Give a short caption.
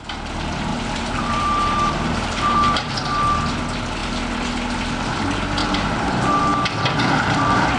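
Skid-steer loader engine revving up and down as it works the stump.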